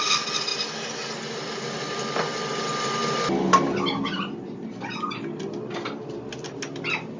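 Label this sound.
power tool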